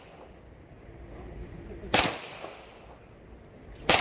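Two 9 mm pistol shots about two seconds apart, one a little over two seconds in and one near the end, each a sharp crack followed by a short echo.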